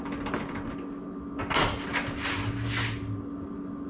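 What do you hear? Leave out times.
Hand tin snips cutting galvanized sheet metal: a series of sharp snips and clanks.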